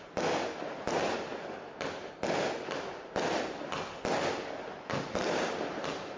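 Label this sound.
firework cake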